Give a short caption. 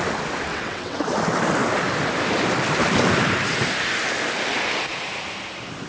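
Ocean surf: waves breaking and washing in.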